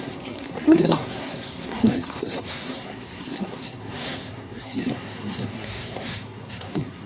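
A two-and-a-half-week-old French Bulldog puppy making a few short, low vocal sounds, spread a second or two apart.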